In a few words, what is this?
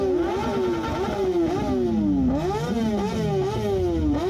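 motorcycle engine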